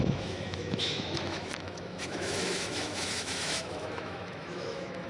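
Handling noises at the open door of a new pickup's cab: a low clunk right at the start, a few sharp clicks, then about a second and a half of rustling from the plastic covers still wrapped over the seats.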